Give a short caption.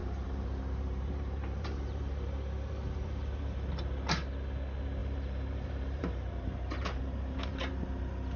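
Diesel engine of a mini excavator running steadily under work, with sharp metallic knocks now and then as it digs and moves soil.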